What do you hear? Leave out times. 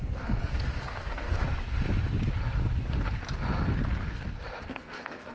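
Mountain bike riding over a rough dirt and rock trail.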